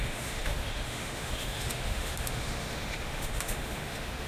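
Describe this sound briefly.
Wind buffeting the microphone in a steady, uneven low rumble, with a few faint clicks from the plastic mesh tree guard being handled and tied around the trunk.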